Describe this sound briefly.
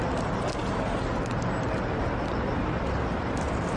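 Steady low rumble of city traffic, with a few light clicks over it.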